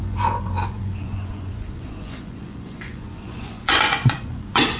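Crockery knocking and clinking as plates and dishes are handled and set down on a table: a cluster of sharp knocks about four seconds in and another a little under a second later.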